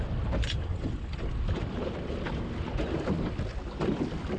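Wind buffeting the microphone over choppy water slapping against a small boat's hull, a steady low rumble. A single sharp click a little under half a second in.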